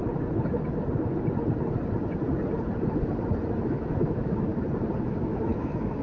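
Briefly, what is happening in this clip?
Steady wind rushing over the camera microphone of a moving bicycle, mixed with tyre and road noise.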